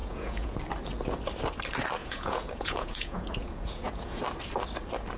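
Close-miked mouth sounds of a person eating: biting fried skewered food off a bamboo skewer with the teeth and chewing it. Many short wet clicks and crackles, most dense about one and a half to three seconds in.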